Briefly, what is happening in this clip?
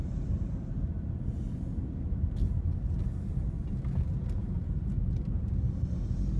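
Steady low road and engine rumble inside a slowly driven car.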